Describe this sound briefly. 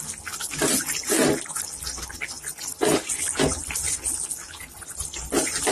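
Thick broccoli and pea gravy simmering.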